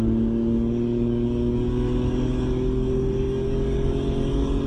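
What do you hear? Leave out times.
Race car engine working hard on track.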